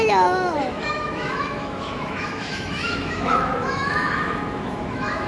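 Children's voices and chatter among visitors. Near the start a child's high voice slides up and down in pitch for about a second, and after that softer voices talk over one another.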